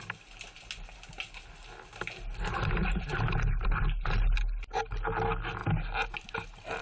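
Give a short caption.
Underwater camera-housing audio of water sloshing and bubbling as a freediver at the surface handles a speared octopus.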